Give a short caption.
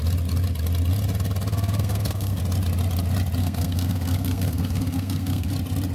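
Sand drag dragster V8 engines.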